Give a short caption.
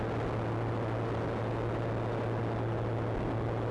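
Suzuki GSX-R 1100 inline-four engine running steadily at road speed, heard from the rider's position under heavy wind rush on the microphone.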